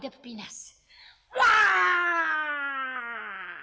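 A woman's voice: a few short spoken syllables, then after a brief pause one long, loud wail that slides steadily down in pitch for about two and a half seconds.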